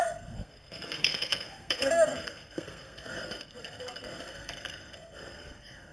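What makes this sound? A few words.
airsoft gun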